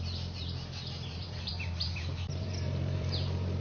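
Small birds chirping: a scattered series of short, falling calls, over a steady low hum.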